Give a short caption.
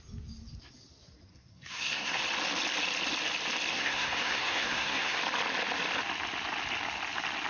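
Food deep-frying in a wok of hot oil.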